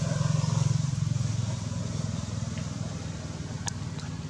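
A motor engine running steadily with a low pulsing hum, a little louder in the first second and a half and easing slightly after. A single sharp click comes near the end.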